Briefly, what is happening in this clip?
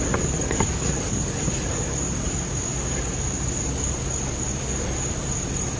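Night insects, crickets among them, chirring in a steady high-pitched chorus.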